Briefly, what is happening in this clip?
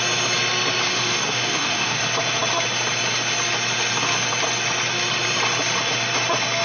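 NutriMill electric grain mill running with a steady high whine as it grinds red popcorn kernels into meal.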